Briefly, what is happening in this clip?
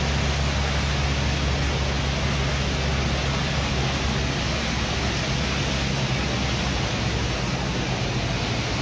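Steady rush of high-pressure water jets from hoses blasting into wet sand, washing it into a slurry, over a steady low machinery hum.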